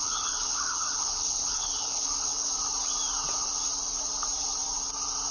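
Outdoor woodland ambience: a steady high-pitched hiss, with short falling high bird calls repeating about every second and a half. Fainter crow calls come near the start.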